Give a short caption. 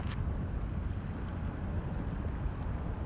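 Car driving slowly on a paved road: a steady low rumble of engine and tyres.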